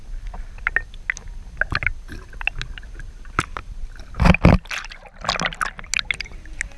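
River water splashing and sloshing against a kayak running rapids, with many short sharp slaps and two loud splashes about four seconds in.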